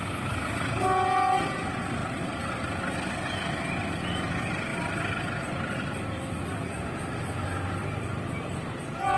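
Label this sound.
train horn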